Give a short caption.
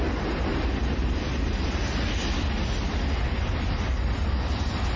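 Airbus A380's four Rolls-Royce Trent 900 turbofans spooling up and running at takeoff power through the takeoff roll: a loud, steady, deep rumble.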